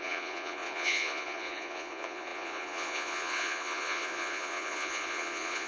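Countertop blender running steadily, churning thick ice cream into a milkshake.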